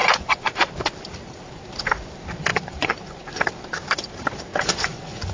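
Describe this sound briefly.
Wooden jigsaw puzzle pieces clicking and tapping as they are picked up, shuffled and set down on a cork board: many light, irregular clicks with soft sliding between them.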